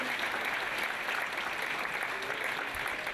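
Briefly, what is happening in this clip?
Audience applauding: many hands clapping in a steady round of applause.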